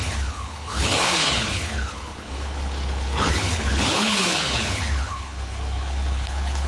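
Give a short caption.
Yamaha FJR1300's inline-four engine free-revved on the stand through its stock exhaust: a few separate throttle blips.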